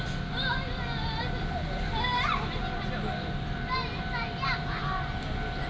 Ln., Qingnian Rd., East Dist., Tainan City - In the railway level road
In the railway level road, Traffic sound, Train traveling through
East District, Tainan City, Taiwan, 31 January